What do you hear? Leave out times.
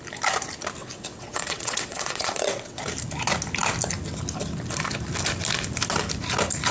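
A dog eating dry kibble from a stainless steel bowl: irregular crunches as it chews, and clicks of kibble knocking against the metal bowl.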